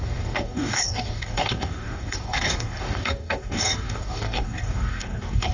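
Hand ratchet clicking irregularly while turning the screw of a C-frame ball joint press, forcing the old lower ball joint out of a Jeep Cherokee XJ steering knuckle; some clicks ring briefly like struck metal.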